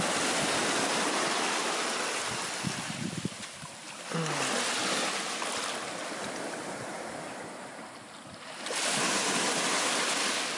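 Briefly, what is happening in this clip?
Small waves breaking and washing up a sandy beach: three swells of surf.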